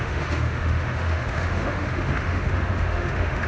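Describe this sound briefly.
A motorboat under way: its engine runs as a steady low rumble, with water rushing along the hull.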